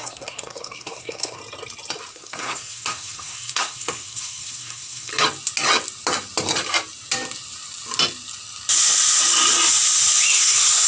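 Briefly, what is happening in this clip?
Scattered clinks and knocks from utensils in a cooking pot.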